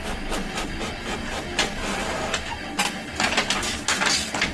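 Trading cards and their packaging handled on a tabletop: scattered short clicks and scuffs, closer together in the second half.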